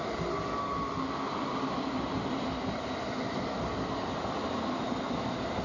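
JR East E217 series electric multiple unit, fitted with Mitsubishi IGBT-VVVF inverter drive, passing through a station at speed: a steady, loud run of wheels on rail, with the hum of its traction motors.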